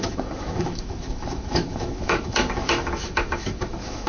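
Screwdriver turning the retaining screw into a PC case's metal PCIe slot bracket: faint, irregular small clicks and scrapes of metal on metal.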